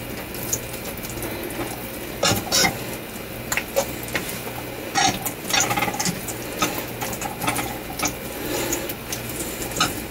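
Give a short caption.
Silicone spatula stirring a thick chicken-and-rice casserole in a stainless steel pan: faint, irregular scrapes and taps against the pan, in short bouts with quiet pauses between.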